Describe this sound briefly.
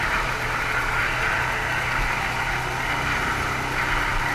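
Motorcycle engine running steadily while riding along a road, with wind and road noise over the microphone.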